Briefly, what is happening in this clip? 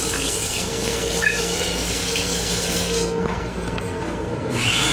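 Steady hum of a rail car.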